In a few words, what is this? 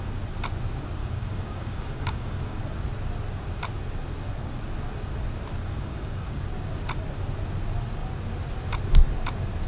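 computer mouse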